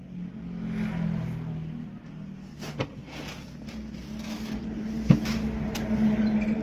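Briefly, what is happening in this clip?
Indistinct voices in the background, with a few sharp knocks.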